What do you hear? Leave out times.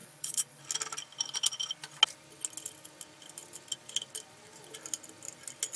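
Small metal parts and a plastic lamp housing being handled and fitted together during reassembly.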